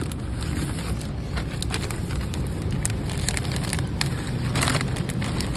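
Gallon-size plastic zip-top bag crinkling in the hands, with scattered light crackles over a low steady rumble.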